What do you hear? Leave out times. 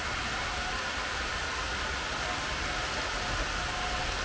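H0 scale model freight train running on the layout's track: a steady rush of wheels rolling over the rails with a constant hum over it.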